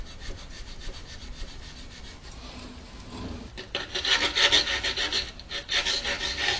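Rapid back-and-forth hand scrubbing on the engine block's rear main seal mounting surface, cleaning it for fresh RTV. The strokes are lighter at first, get louder about three and a half seconds in, and stop briefly near the end.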